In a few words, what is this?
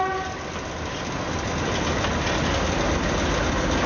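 locomotive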